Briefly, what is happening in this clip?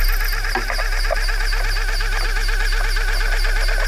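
Steady mechanical hum with warbling tones.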